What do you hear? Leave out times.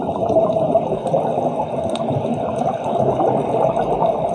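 Muffled, continuous underwater bubbling and water noise, as picked up by a camera underwater during a scuba dive.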